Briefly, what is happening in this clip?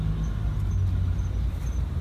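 Outdoor ambience.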